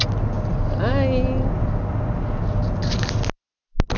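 Steady low drone of a moving car heard from inside the cabin, with a click near the start and a brief voiced hum about a second in. Rustling clicks from handling the earphone microphone follow near the end, then the sound cuts off to silence.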